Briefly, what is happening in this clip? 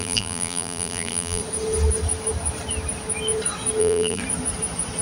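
Insects chirring outdoors in a steady, high, evenly pulsing drone, with scattered faint bird chirps.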